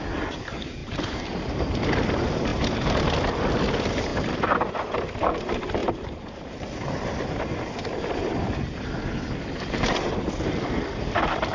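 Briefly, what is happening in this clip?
Mountain bike riding fast down a dirt trail: knobby tyres rolling and skidding over dirt and loose leaves, the bike rattling over bumps with scattered knocks, and steady wind rushing over the camera microphone.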